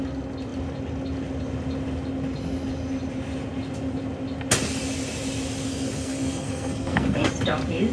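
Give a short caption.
Inside a city bus on the move.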